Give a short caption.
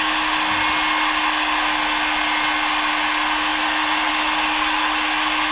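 Heat gun running: a steady blower hiss with a constant hum from its fan motor.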